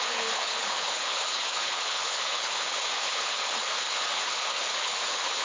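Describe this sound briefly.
Steady background hiss with a constant high-pitched whine over it, unchanging throughout: recording or line noise.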